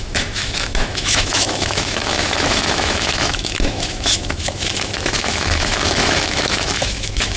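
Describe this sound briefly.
Dyed, reformed gym chalk being crushed and crumbled by hand: a steady dry crunching with frequent sharp snaps at irregular moments as chunks break apart.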